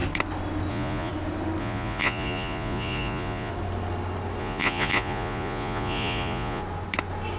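Computer mouse button clicks as pen-tool anchor points are placed: about six sharp clicks, two of them in quick pairs, over a steady low hum.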